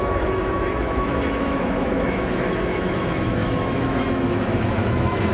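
Airbus A380's four jet engines, loud and steady as the airliner climbs low overhead, a heavy rumble with a whine that slowly drops in pitch as it passes.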